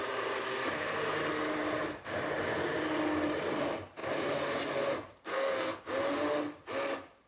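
Immersion blender motor whirring as it purées thick pumpkin soup in a pot, its pitch wavering under the load. It is pulsed, cutting out briefly several times and more often near the end.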